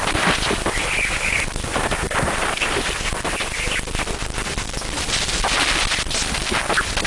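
Radio emissions from Jupiter's moon Ganymede, picked up by the Galileo probe and turned into sound: a dense crackling hiss with rushing surges every second or two.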